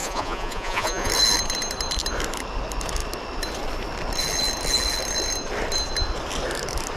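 Steady rush of a flowing river with wind noise on the microphone. A thin, high ringing tone comes and goes about three times.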